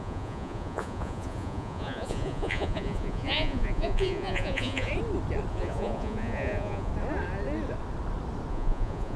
Kungsholmen, Stockholm, Suecia - Playing Kubb
Joves jugant al joc de bitlles Kubb.
People playing Kubb.
Gente jugando al Kubb
Stockholm, Sweden, August 2016